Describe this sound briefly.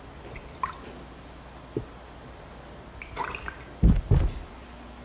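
Objects handled and set down near a microphone: scattered light clicks and knocks.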